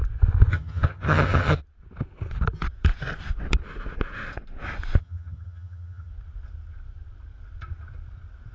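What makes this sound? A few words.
boat ambience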